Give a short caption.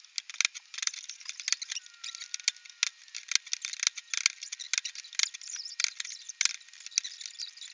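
Knife blade knocking on a wooden cutting board as hot dogs are sliced.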